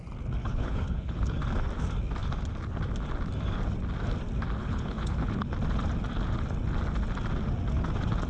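Mountain bike descending a dirt singletrack: steady wind rush on the microphone and tyres rolling over the trail, with scattered clicks and rattles from the bike over bumps.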